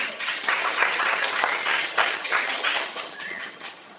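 Audience applauding, loudest at the start and dying down toward the end, with a couple of short high calls over the clapping.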